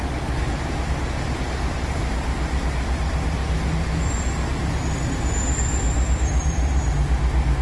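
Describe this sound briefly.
Volkswagen Type 2 Bus engine idling steadily, a low even rumble.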